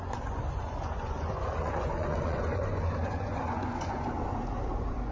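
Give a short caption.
A car driving past on an unpaved dirt road.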